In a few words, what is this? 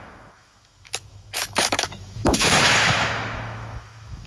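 rifle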